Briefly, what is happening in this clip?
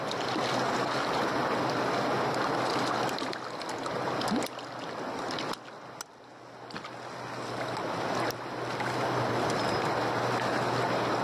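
Shallow rocky stream running over stones in a steady rush, with scattered sharp clicks on top.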